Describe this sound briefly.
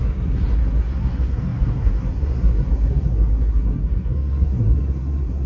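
Steady low rumble of a car's engine and tyres, heard from inside the cabin as the car moves slowly.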